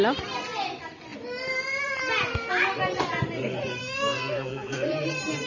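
Voices of visitors, children among them, talking and calling out, with some high, drawn-out children's calls.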